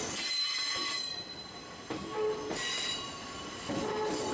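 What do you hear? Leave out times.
Steel wheels of slowly passing, unpowered JR East 203 series commuter cars squealing on a curve, several high squeal tones starting and stopping as each bogie goes by. Clanks and knocks come from the wheels and running gear.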